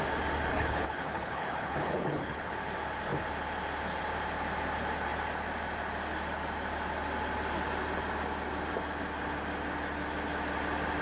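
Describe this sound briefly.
KiHa 110-series diesel railcar's engine idling steadily, a continuous low drone with a steady hum.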